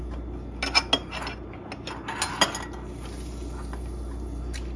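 Light clinks and knocks of kitchenware being handled on a countertop, in two short clusters about a second in and about two and a half seconds in, over a steady low hum.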